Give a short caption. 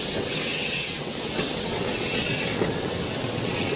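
1909 Porter steam locomotive pulling its passenger cars at slow speed.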